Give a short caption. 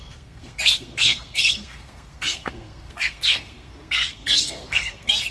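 Baby macaque screaming in distress as its mother handles it.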